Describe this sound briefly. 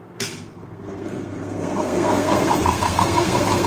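Hornby R150 B12 model steam locomotive running on track, its tender's simple mechanical chuffer (a tab on a tender wheel flicking a small plastic piece) giving a fast, even, half-realistic chuffing clatter.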